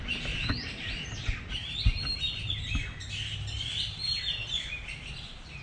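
Small birds chirping and calling in quick overlapping twitters, over a low rumble, with a single sharp knock about one and a half seconds in.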